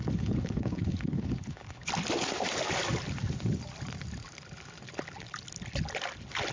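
Water splashing beside an inflatable boat as a hooked pike thrashes at the surface, loudest about two seconds in, then a hand plunging into the water to grab the fish near the end. Wind rumbles on the microphone at the start.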